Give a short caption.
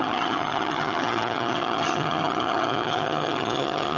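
OO gauge model diesel locomotive and coach running along the layout.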